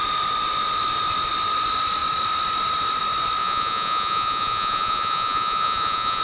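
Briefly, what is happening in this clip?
FPV quadcopter's brushless motors and propellers whining steadily in flight, several high tones over a rushing hiss.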